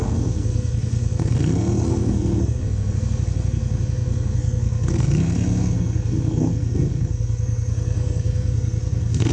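ATV engine running while riding a muddy trail, the revs rising and falling with the throttle.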